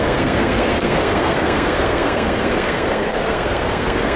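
Ocean surf breaking and washing over shoreline rocks: a steady rushing noise.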